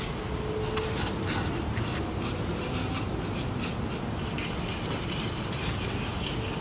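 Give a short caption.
A sable paintbrush scrubbing and dabbing on rough rockwork, with light clicks of the brush against a metal muffin tin of paint, over a steady low rumble.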